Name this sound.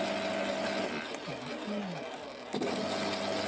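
garden shredder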